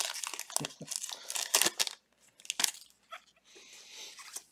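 Foil trading-card pack wrapper crinkling and tearing as gloved hands rip it open, busiest over the first two seconds, then a few scattered rustles.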